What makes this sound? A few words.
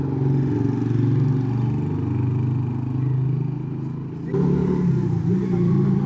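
motorcycle engine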